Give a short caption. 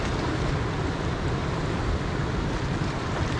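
Steady rushing of a fast, swollen river running through rapids and around boulders.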